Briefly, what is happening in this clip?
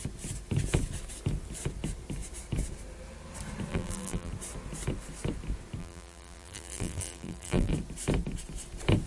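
Marker pen tapping and making short ticking strokes against a writing board at irregular intervals, with occasional soft low thuds.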